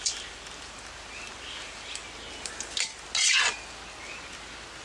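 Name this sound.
ladle on wok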